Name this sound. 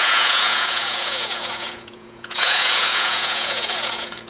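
power screwdriver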